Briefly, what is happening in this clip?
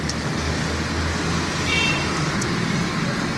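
Steady low rumble of distant road traffic.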